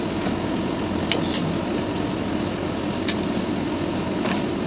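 Plastic wrapping rustling and crinkling as it is stripped from a selfie ring light's flexible gooseneck arms: a few short, separate crinkles over a steady low room hum.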